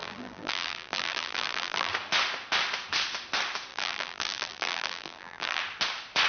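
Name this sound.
whip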